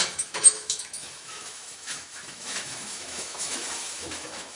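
A bunch of keys jingling and clinking as they are hung on a hook, followed by softer rustling and shuffling, with a dog making small sounds.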